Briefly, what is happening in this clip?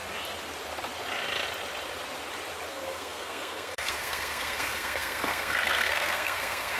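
Flowing water of a shallow stream, a steady rushing that changes tone abruptly several times, with a few short louder noises on top.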